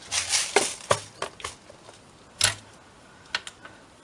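A handful of sharp plastic-and-metal clicks and knocks, the loudest a little past the middle: a clear plastic compartment box of metal eyelets being shut and set aside, and metal eyelet-setting pliers being picked up.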